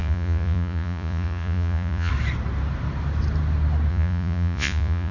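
A steady low traffic rumble from the surrounding city, with one sharp clack about four and a half seconds in as an Evzone guard's hobnailed tsarouchi clog strikes the stone pavement during the slow ceremonial march.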